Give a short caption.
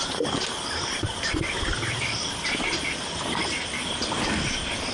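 Lions at a buffalo carcass giving occasional short, low growls over a steady high insect drone.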